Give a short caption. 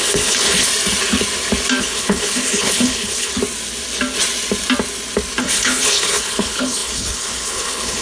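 Onion and tomato masala sizzling in the stainless steel inner pot of an Instant Pot on sauté, stirred with a wooden spoon that scrapes and taps against the pot.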